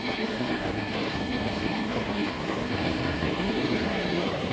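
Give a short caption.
Airbus A380's four Engine Alliance GP7200 turbofans running at taxi power: a steady loud rumble and hiss with faint high whining tones on top.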